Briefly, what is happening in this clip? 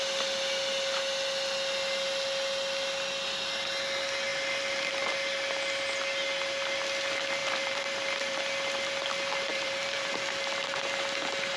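Oak&Iron Wave portable electric inflator starting up to inflate a kitesurfing kite.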